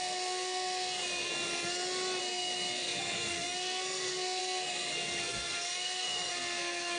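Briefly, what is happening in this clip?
KEYNICE KN-108W 80 W 12 V handheld wet-and-dry car vacuum running steadily with its nozzle on a soaked sponge, sucking up water: a motor whine over a rush of air.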